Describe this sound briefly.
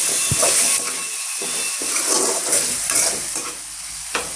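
A spiced masala sizzling in oil in a metal frying pan while a spoon stirs and scrapes it, with irregular clinks of the spoon against the pan.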